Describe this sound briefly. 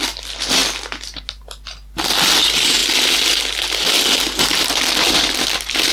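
Sealed plastic bags of LEGO pieces crinkling and crunching as they are picked up and shuffled, with the loose bricks inside rattling.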